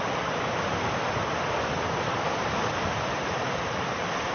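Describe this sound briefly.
Sea surf breaking and washing around rocks in a rough sea: a steady rush of waves that swells a little louder now and then.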